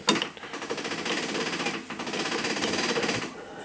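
Hand wheel of a Brown & Sharpe 00 screw machine being cranked by hand, giving a rapid, even run of clicking for about three seconds. Some of the machine's gearing is removed, so the crank does not turn the machine over.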